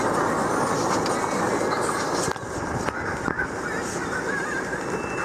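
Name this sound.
rain on vehicle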